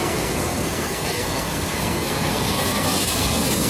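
Sea surf washing onto a sandy beach: a steady rush of waves that swells louder about three seconds in as a wave breaks.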